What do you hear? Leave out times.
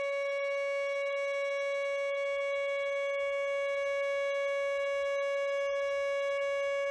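Pole-mounted nuclear power plant warning siren sounding its weekly test.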